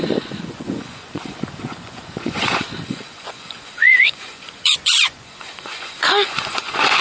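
A wirehaired dachshund working the ground with its nose: rustling in the grass, then a short high rising whine about halfway through, followed by two short, loud, sharp sniffs or snorts and a falling whine with more snuffling near the end.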